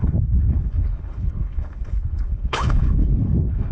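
Footsteps on a dirt track and wind buffeting the microphone of a body-worn camera, with a single sharp swish about three quarters of the way through.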